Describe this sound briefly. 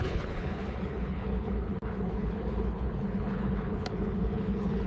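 Road traffic passing close by, with a steady engine hum throughout.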